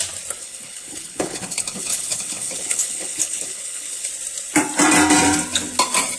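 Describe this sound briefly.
Onion and chickpeas frying and sizzling in a pan of hot oil.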